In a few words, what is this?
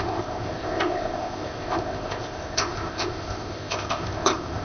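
cough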